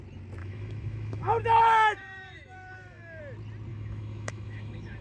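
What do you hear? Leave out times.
Open-air cricket-ground ambience: a steady low hum with a few faint chirps and clicks.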